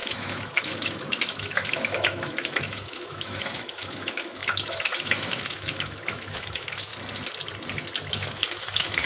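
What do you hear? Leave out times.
Hot oil crackling and bubbling steadily around chicken samosas and spring rolls deep-frying in a pan, moved about with metal tongs. The pieces are browned and fully cooked, ready to come out of the oil.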